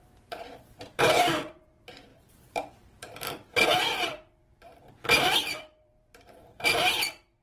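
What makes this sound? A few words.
file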